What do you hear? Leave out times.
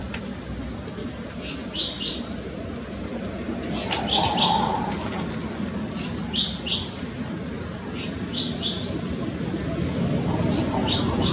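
Small birds chirping.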